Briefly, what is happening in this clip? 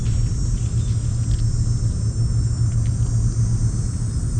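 Summer insects such as crickets or cicadas keep up a steady high buzz over a steady low rumble, with a few faint clicks.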